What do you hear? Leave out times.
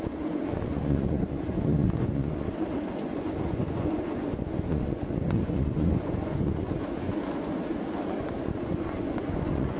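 Cabin noise inside a Boeing 767-300ER in its climb.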